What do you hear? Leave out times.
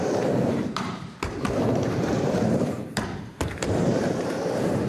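Skateboard wheels rolling back and forth on a wooden mini ramp.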